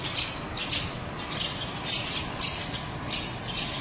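Small birds chirping faintly outdoors, short high chirps repeated two or three times a second over a low steady background hum.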